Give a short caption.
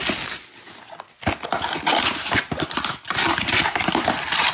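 A cardboard trading-card blaster box being torn open and its foil-wrapped card packs handled. The sound is a run of tearing, crinkling and rustling.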